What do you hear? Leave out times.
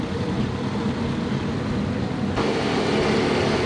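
Quad (ATV) engine running under way, recorded on board, rising in pitch a couple of times as it accelerates. The sound changes abruptly several times, as separate riding clips are cut together.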